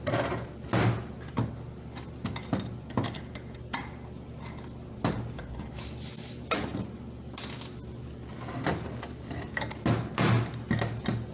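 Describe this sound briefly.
Metal parts of a 4T40E automatic transmission's aluminum valve body clinking and knocking as it is taken apart by hand, in irregular sharp clanks and rattles.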